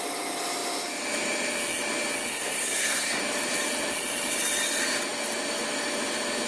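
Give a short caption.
Wood lathe running with a thin steady whine while a scraper cuts inside a spinning dry spalted maple vessel.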